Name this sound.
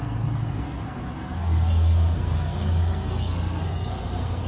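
vehicle engine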